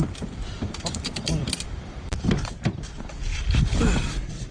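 Jumper-cable clamps clicking and clacking on a flat car battery's terminals as they are clipped on for a jump start: a quick series of sharp metallic clicks in the first two seconds, then a few louder knocks.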